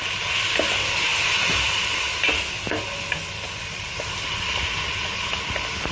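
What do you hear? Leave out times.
Ground spice paste sizzling as it fries in oil in a pot, with a wooden spatula stirring and scraping against the pot, knocking now and then.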